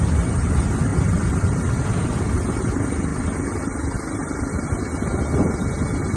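Steady low rumble of aircraft engine and air noise heard from on board, as on footage filmed from the air.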